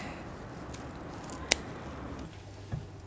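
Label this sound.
scissors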